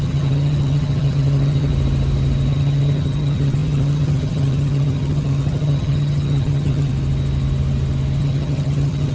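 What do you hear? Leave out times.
Helicopter in flight: a steady, loud drone of engine and rotors, unchanging throughout, with a faint high whine above it.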